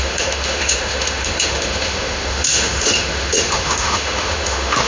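Scattered light clicks and taps of small die-cast toy cars and their plastic packaging being handled and set down on a table, the sharpest click a little under 3 seconds in, over a faint steady hum.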